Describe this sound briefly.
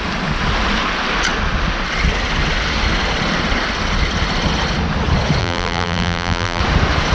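Wind buffeting the microphone with a steady rumble, over small sea waves lapping and sloshing.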